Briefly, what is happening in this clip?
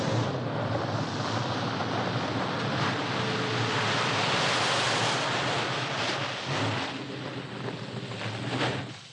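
Valiant Charger engine running hard and revving.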